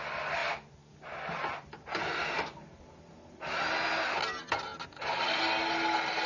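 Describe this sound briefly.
Cordless drill spinning a bronze rod through a 3 mm threading die to key it with thread. A few short bursts.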